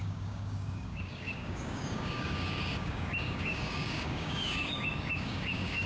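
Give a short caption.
Small birds chirping repeatedly over a steady low outdoor rumble.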